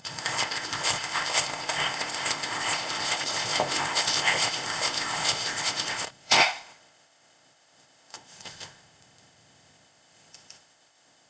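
Hand-cranked film rewind arm spun fast: a rapid, even rattling whir of its gears and the turning reel for about six seconds, then one sharp loud knock. After that come a few faint clicks and taps of film-handling gear.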